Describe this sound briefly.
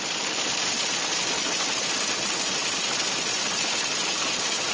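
Hail pelting a car's roof and windshield, heard from inside the cabin as a loud, dense and steady din.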